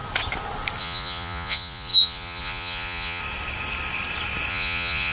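Plastic clicks as a 24-pin power supply connector is pushed into a Coolmax PSU tester, then a single short high beep from the tester about two seconds in. After the beep the computer power supply runs with a steady hum and a faint high whine.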